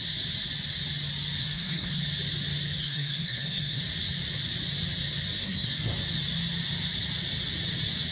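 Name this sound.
cicadas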